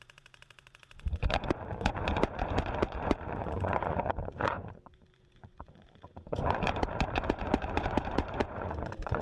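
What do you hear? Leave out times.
Paintball markers firing.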